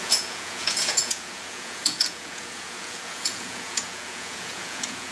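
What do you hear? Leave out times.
Light metallic clicks and clinks as a steel steering-box sector shaft is slid into and seated in a lathe steady rest.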